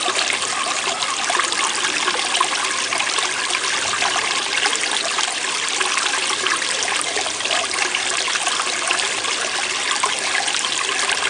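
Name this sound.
ambient noise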